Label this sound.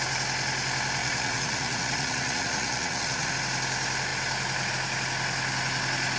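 tractor engine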